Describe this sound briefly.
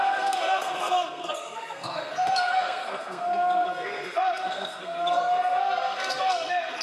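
Basketball being bounced on a hardwood court during play in an echoing sports hall, under continuous shouting voices.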